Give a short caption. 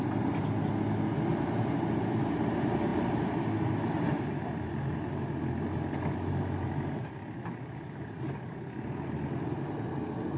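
JCB 3DX backhoe loader's diesel engine running steadily.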